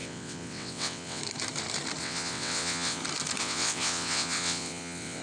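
Paper crinkling and rustling with light clicks as a paper cup is handled and set on a coffee machine's drip-tray grille. Near the end the self-serve coffee machine starts up with a steady hum.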